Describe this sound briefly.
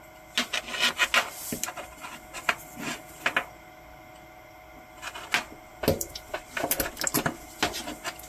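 Small clicks and light scrapes of a spring bar tool working the spring bars of a watch's rubber strap out of the lugs, in two spells of handling with a short pause between them.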